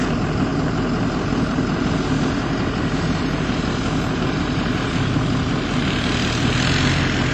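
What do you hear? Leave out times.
ATV engine running steadily under load as it tows a car hood through snow, its drone shifting in pitch with the throttle.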